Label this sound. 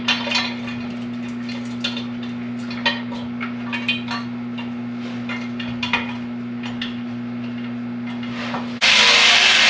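power tool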